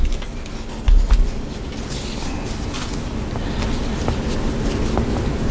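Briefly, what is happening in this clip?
Handling noise from an AR-15 rifle being laid down on a rubber bench mat.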